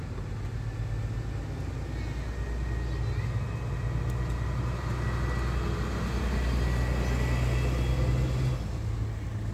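A vehicle engine running, a steady low rumble that slowly grows louder and then drops back about eight and a half seconds in.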